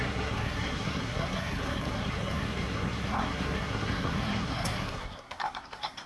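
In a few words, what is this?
vehicle engine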